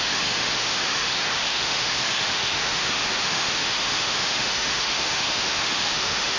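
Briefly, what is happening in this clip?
A long string of firecrackers going off in a continuous, dense crackle that stays steady and unbroken throughout.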